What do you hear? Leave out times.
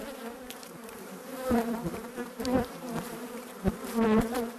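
Honeybees buzzing around an open hive: a steady drone of many bees, with individual bees repeatedly swelling loud and fading away as they fly close past.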